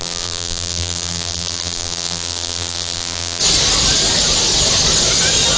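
Steady high-pitched hiss of outdoor nature ambience, like insects or the hissing begging of nestlings, with a few faint short bird chirps.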